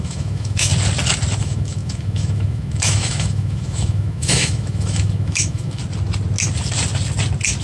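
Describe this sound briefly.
Hand pruning shears snipping through small branches of a young yellow apricot (mai) tree.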